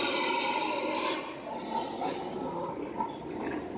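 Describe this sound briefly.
Pregnant sows in steel gestation crates grunting and squealing as they are driven out.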